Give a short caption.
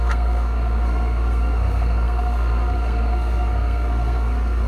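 Steady low background hum with a faint constant tone above it.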